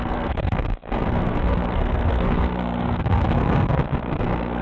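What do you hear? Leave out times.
Electric motors of a Beta85X FPV whoop drone in flight: a steady, layered motor hum whose pitch shifts and glides with throttle.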